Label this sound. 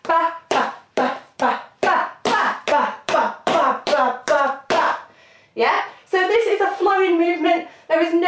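tap shoes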